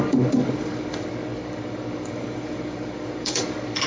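A plastic drafting triangle knocking and clacking on a drawing board as it is handled and set in place: a quick run of about four sharp knocks at the start, then single taps about a second in and near the end, over a low steady room hum.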